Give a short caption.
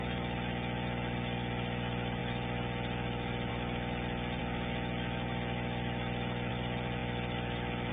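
Steady electrical hum with a stack of overtones, unchanging throughout, with a faint hiss above it; no sound of the eruption itself is heard.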